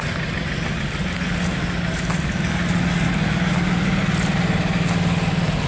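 Aprilia RS 457's parallel-twin engine idling steadily, a low even hum that grows gradually louder over the few seconds.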